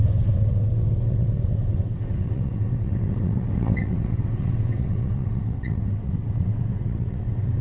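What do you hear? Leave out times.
A truck's diesel engine running steadily while driving, heard from inside the cab as a low drone with road noise.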